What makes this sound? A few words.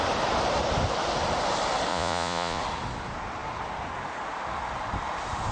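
traffic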